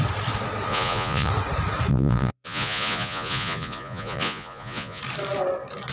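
Plastic courier mailer bag crinkling and rustling as it is handled. After a sudden break about two seconds in, there is quieter rustling and scratching with a few clicks as the plastic is worked open.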